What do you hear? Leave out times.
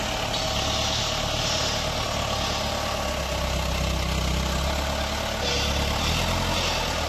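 Forklift engine running steadily during container loading.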